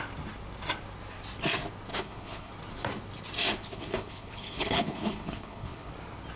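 Small handling noises from steel tweezers and a resin model base: scattered light clicks, taps and short rubs, about six over a few seconds, over a faint steady low hum.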